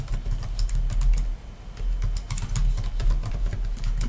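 Typing on a computer keyboard: a run of irregular key clicks, over a steady low hum.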